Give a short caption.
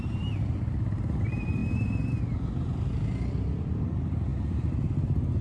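A large group of motorcycle engines running together as the column rides off at low speed, making a dense, steady rumble.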